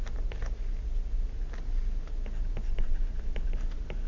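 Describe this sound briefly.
Handwriting: a pen or stylus making light, irregular ticks and scratches as letters are written, over a low steady hum.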